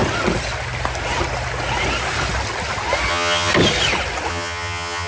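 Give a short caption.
Water splashing and sloshing in a shallow stony creek as an RC crawler wades through.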